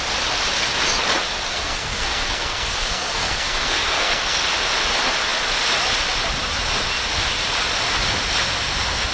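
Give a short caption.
Water rushing and splashing from a fast-running cruiser's bow wave and wake, with wind buffeting the microphone as a steady low rumble.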